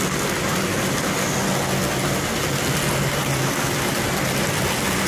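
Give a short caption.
Two model trains running round a layout: a steady rattling hiss of small metal wheels on the rails and the locomotives' little motors.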